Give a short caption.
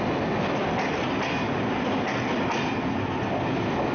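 Passenger coaches rolling out of the station, their wheels clicking over rail joints with some wheel squeal.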